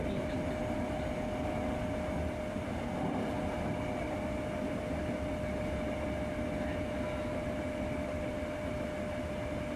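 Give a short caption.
Hankyu 6300 series electric train running, heard inside the passenger car.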